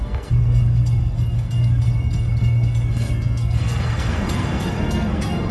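Steam train sounds: a steady low rumble that starts about half a second in, then a hiss of steam from about three and a half seconds in.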